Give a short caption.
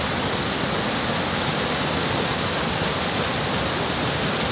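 Stream water rushing and splashing down a rocky cascade in a steady, loud rush.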